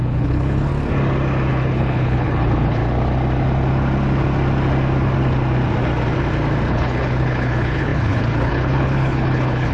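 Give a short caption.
Quad bike engine running steadily under way, heard close up from the rider's seat, with a constant low hum and a haze of ride and wind noise.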